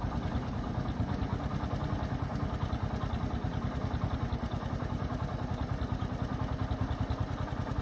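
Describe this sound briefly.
Vehicle engine idling steadily and faintly.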